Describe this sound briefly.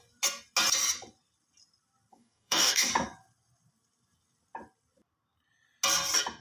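Metal spoon scraping and knocking against a stainless steel pot as boiled rice is mixed with fried vegetables and black pepper.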